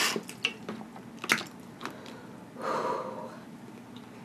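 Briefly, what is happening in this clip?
Wet sucking and slurping as the juice is sucked from a boiled crawfish head.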